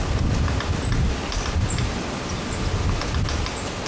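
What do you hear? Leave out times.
Japanese pygmy woodpecker pecking and tapping at bark while foraging.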